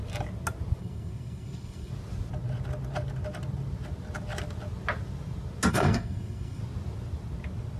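Scattered light metal clicks and taps of a socket extension and small bolts being worked and handled in an engine bay, with one louder clatter about five and a half seconds in.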